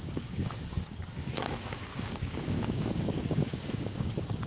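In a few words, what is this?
wind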